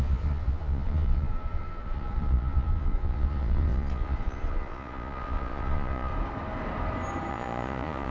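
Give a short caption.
Freight train rumbling by, the low roar of its wheels and cars rolling on the rails.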